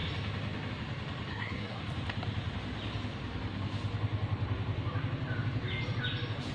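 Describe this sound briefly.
A steady mechanical running noise, like an engine or motor, with a low pulsing rumble.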